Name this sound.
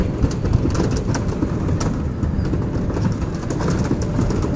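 pigeon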